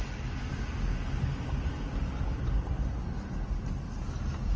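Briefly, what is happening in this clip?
Road noise inside a moving car's cabin: a steady low rumble of engine and tyres on the road.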